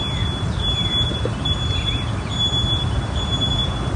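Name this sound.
backup alarm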